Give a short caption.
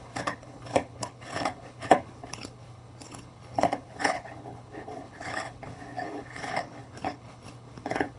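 Fabric scissors snipping through several layers of gathered cloth, trimming a raw edge: a run of short, irregular snips with brief pauses between cuts.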